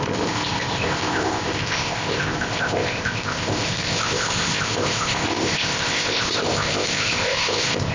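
Beef slices sizzling on a wire grill over charcoal: a steady hiss that cuts off suddenly about a second before the end. Chickens cluck in the background.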